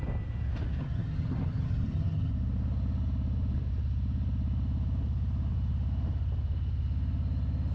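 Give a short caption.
Touring motorcycle's engine running steadily under way, with a deep hum.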